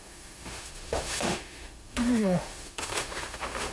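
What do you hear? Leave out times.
Cardboard toy box and clear plastic tray being handled and pulled apart: irregular crinkling, tearing and scraping rustles with sharp clicks as the figure is taken out of its packaging.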